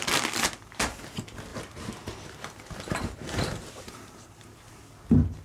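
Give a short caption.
Rustling and scraping of a padded nylon gear bag being handled.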